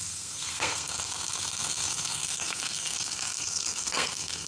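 Hot ghee sizzling with fried cashews, cumin and crushed black pepper in it, as the tempering is tipped from a small kadai onto cooked pongal. Two sharp metal knocks, about half a second in and again near the end.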